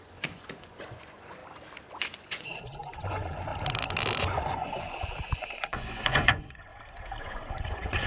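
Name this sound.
underwater bubbles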